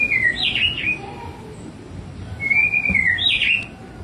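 A songbird in an aviary calls the same short phrase twice, about two and a half seconds apart. Each phrase is a wavering falling whistle followed by a quick rising-and-falling note.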